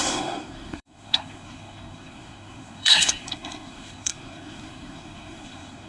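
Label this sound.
plastic toys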